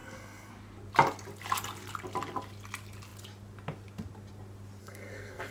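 Hot spiced syrup with fruit poured from a pot into a slow cooker of warm red wine: a knock about a second in, then about a second of splashing and dripping, with a single clink near the middle and faint trickling later.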